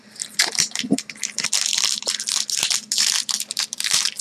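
Foil wrapper of an Upper Deck Artifacts hockey card pack being torn and peeled open by hand: a run of crinkling and tearing crackles, sparse at first and dense from about a second in.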